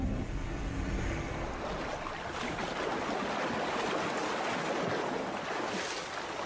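Water splashing and churning as people thrash about in open water, with wind rushing over the microphone.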